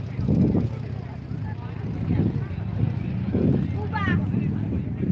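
A motor vehicle running with a steady low hum that grows louder from about half a second in.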